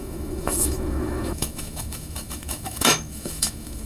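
Small metallic clicks and scrapes as a rusty steel mounting strap is slid and flexed off a brass fuel tank, with one sharp clack about three seconds in.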